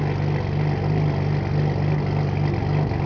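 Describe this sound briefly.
BMW M4's twin-turbo inline-six idling steadily through catless downpipes and a non-resonated AWE Track Edition exhaust, with a deep, even exhaust note.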